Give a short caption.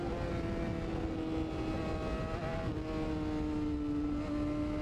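Honda CBR 600RR's inline-four, straight-piped, running at a steady highway cruise; the engine note holds almost level, shifting slightly in pitch a few times as the throttle eases and opens, over wind rush on the microphone.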